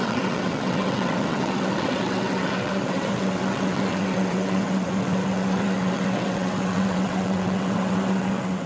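Comeng electric suburban train standing at the platform, its onboard equipment giving a steady drone with one even low-middle hum over a rushing noise.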